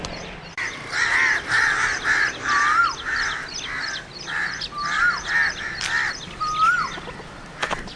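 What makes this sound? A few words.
crow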